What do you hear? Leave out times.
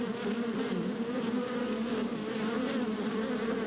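Bees buzzing steadily, a continuous low hum whose pitch wavers slightly.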